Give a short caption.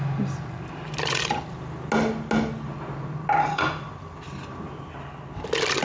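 Chopped tomatoes tipped into water in an aluminium pressure cooker, with a couple of splashy bursts and a few sharp, ringing knocks of a dish or utensil against the pot.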